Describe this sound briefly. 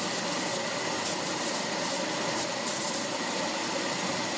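Air compressor running steadily, a motor-driven hum under a hiss.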